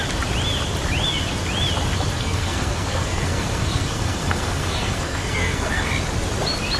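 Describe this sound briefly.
Birds calling and singing.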